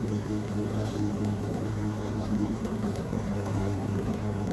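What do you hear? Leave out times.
Riding lawn mower engine running loudly.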